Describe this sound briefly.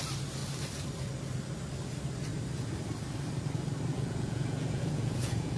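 A motor engine running steadily at low pitch, slowly growing louder, with a few brief clicks on top.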